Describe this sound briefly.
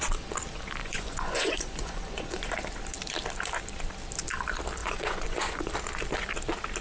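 Close-miked eating: wet chewing, smacking and sharp mouth clicks as pieces of monkfish are gnawed off the bone by hand, in an irregular patter.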